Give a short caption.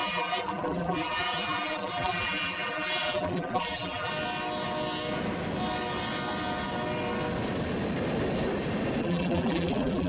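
Freight locomotive's air horn sounding a string of long blasts with short breaks as a coal train goes through a grade crossing.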